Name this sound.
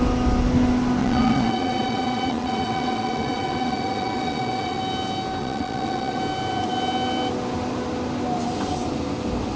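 excavator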